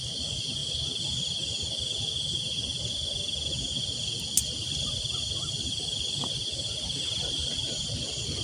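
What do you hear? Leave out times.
Steady high-pitched trilling of a chorus of night insects.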